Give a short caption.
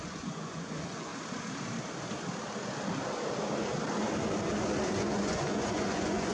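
Road traffic noise, motor vehicles running and passing.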